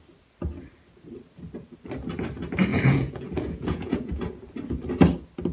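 Cardboard advent calendar box being handled and picked at, giving irregular small taps, clicks and scratching.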